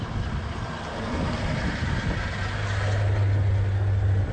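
Toyota Tacoma pickup rolling slowly over a wet concrete floor, engine running and tyres hissing through the water. About halfway through, a steady low exhaust drone grows louder as the rear of the truck passes overhead.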